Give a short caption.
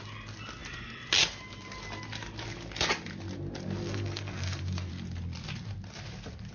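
Clear plastic packaging crinkling and stiff vinyl decal sheets rustling as they are handled, with a few sharp taps and clicks.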